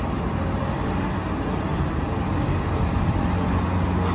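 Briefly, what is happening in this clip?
Caterpillar 345C hydraulic excavator's diesel engine running under load with a steady low drone as it digs and loads rock, with a few scattered knocks from the rock and bucket.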